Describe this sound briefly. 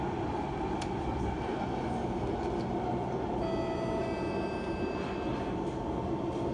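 Interior sound of a C151 MRT train running between stations: a steady rumble of wheels on track and running gear, heard from inside the carriage.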